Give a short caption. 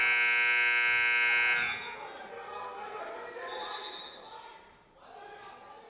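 Basketball being dribbled on a gym floor amid indistinct players' and spectators' voices in an echoing hall.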